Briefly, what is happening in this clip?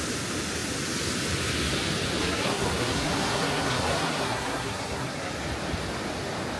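Steady rushing of ocean surf mixed with wind buffeting the microphone, with a heavy low rumble that swells and eases slowly.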